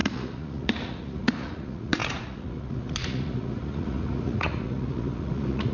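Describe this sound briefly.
Hand tools and metal parts clicking and knocking at irregular intervals, about ten sharp taps, while an electric motor is taken apart. Under them is a steady low background rumble.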